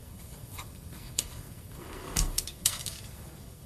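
Wire strippers clicking and snipping as about a quarter inch of insulation is stripped off a heater wire: a few light clicks, then a louder cluster of snaps a little past halfway.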